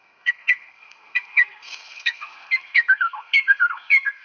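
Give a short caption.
Garrulax laughingthrush calling.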